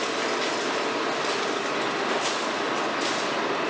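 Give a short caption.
Long-reach demolition excavator (Hitachi 350 built up as a KMC 400 high-reach) working on concrete: a steady machine noise with a held tone that comes and goes, under the crunching and clatter of broken concrete.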